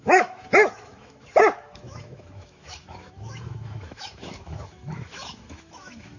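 Dog barking three times in quick succession during rough play, each bark short and loud. Quieter, lower grumbling sounds follow as the dogs wrestle.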